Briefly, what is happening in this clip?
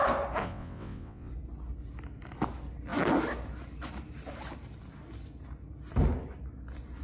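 A folded Ann Katy portable camping toilet being packed into its fabric carry bag: rustling and knocking as the parts go in, a zipper drawn shut, and a few thumps as the packed bag is handled and set down on the bench.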